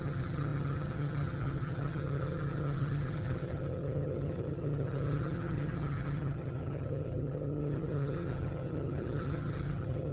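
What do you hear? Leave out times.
Vehicle driving along a road.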